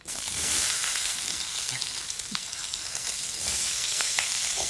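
Apple slices frying in hot cow ghee in a stainless-steel pan on an induction cooktop: a steady sizzle that starts suddenly about a quarter second in, with a few light ticks from stirring.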